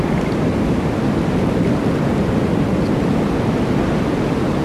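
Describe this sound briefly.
Strong blizzard wind blowing steadily, an even, low rushing noise without gusts or breaks.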